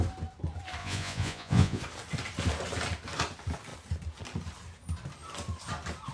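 Puppies whimpering briefly just after the start and again faintly near the end, with crinkling and rustling of a dog food bag being torn at and paws scuffling in between.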